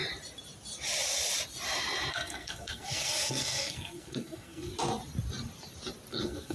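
Kitchen knife cutting tomatoes on a plastic chopping board: a few sharp knocks of the blade hitting the board, the loudest about five seconds in. Two breathy exhalations close to the microphone come in the first half.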